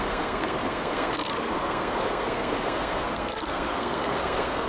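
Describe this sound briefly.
Steady rush of river current flowing close by.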